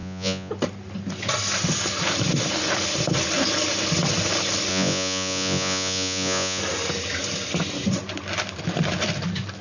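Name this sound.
cat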